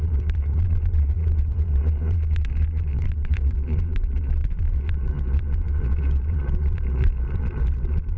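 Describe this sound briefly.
Wind buffeting the microphone of a bicycle-mounted action camera on a fast road-bike descent: a loud, steady rumble, with scattered small clicks and rattles from the road surface.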